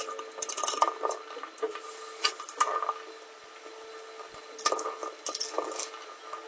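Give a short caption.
Scattered light metallic clicks and taps from a MacBook Pro's aluminium bottom case being fitted back on and its small pentalobe screws being handled and driven with a screwdriver.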